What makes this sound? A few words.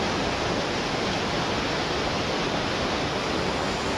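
waterfall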